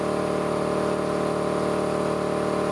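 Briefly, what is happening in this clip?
Air compressor running steadily as a truck tire is filled through a handheld inflator chuck on the valve stem.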